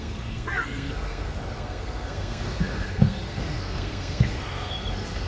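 Birdsong in wooded hills, with a single harsh call about a second in and small high chirps scattered throughout, over a steady low background noise. A few faint knocks sound in the middle.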